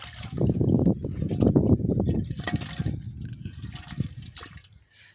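Wet rustling and crackling as hands pick through waterlogged weeds and mud on a plastic tarp. It is loudest for about the first three seconds, then fades and thins out.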